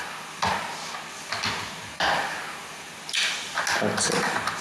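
Computer keyboard keystrokes: a few separate key clicks, then a quicker run of keys near the end.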